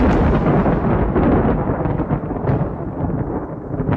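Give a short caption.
Thunder.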